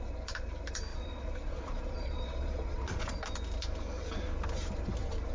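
Handling noise from a refrigerator evaporator fan motor being fitted by hand into its plastic housing: scattered sharp plastic clicks and taps, a few close together around the middle, over a steady low hum.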